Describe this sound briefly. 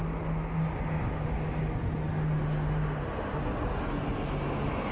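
Drone of a formation of Esquadrilha da Fumaça turboprop aircraft flying overhead. It holds a steady pitch.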